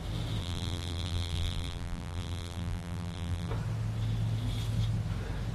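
Straight razor with brass scales scraping through lathered stubble on the cheek, a faint rasp in short strokes: one longer stroke over the first two seconds, then several shorter ones.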